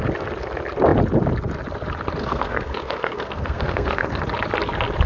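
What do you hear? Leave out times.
Bicycle tyres rolling and crunching over a loose gravel path, with irregular crackling and a few louder bumps, and wind rumbling on the microphone.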